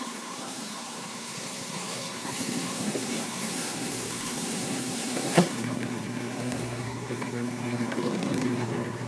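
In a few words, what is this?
litter box motor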